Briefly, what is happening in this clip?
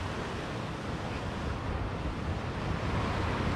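Ocean surf breaking over rocks at the water's edge, a steady rush of noise, with wind buffeting the microphone.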